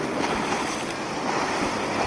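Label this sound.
ocean waves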